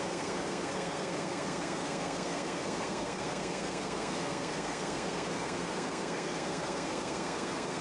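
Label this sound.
diesel engine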